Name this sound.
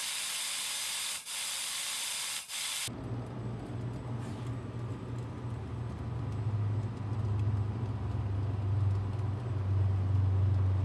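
laser cutter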